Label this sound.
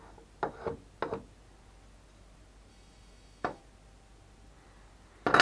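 scraper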